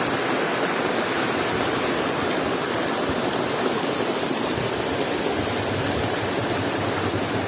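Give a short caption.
Waterfall splashing down a rock face and cascading over boulders: a steady rush of water.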